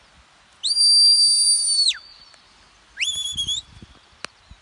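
Whistled commands to a herding sheepdog. A long, steady, high whistle starts about a second in, sliding up at its start and down at its end. A shorter whistle follows about three seconds in; it rises sharply and then holds.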